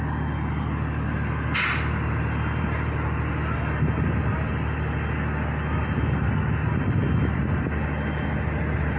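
Heavy diesel engine, likely the truck-mounted crane's, running steadily. A short, sharp hiss of released air comes about two seconds in, and the rumble grows a little louder for a while near the middle.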